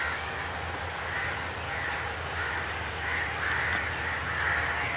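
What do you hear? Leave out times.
Crows cawing over and over, many calls overlapping.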